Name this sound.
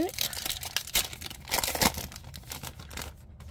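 foil wrapper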